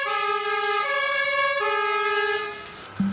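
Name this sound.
siren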